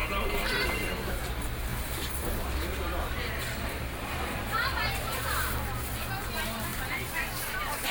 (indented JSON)
{
  "title": "Taipei Agricultural Products Market, Zhongshan District - the fruit and vegetable market",
  "date": "2014-01-20 14:46:00",
  "description": "Walking through the fruit and vegetable market, Binaural recordings, Zoom H4n+ Soundman OKM II",
  "latitude": "25.07",
  "longitude": "121.54",
  "timezone": "Asia/Taipei"
}